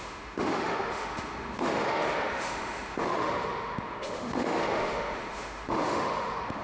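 Tennis ball struck by racket strings in a baseline rally on an indoor court, about seven sharp hits evenly spaced roughly a second and a quarter apart. Each hit rings on in the echo of the enclosed tennis hall.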